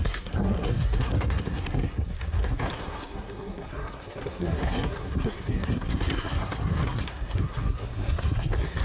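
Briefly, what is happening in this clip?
Wind buffeting the microphone of a camera on a downhill mountain bike, mixed with the tyres, fork and frame rattling over a rough dirt trail at speed.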